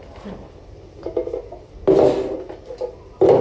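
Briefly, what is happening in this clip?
Household items being handled and set down.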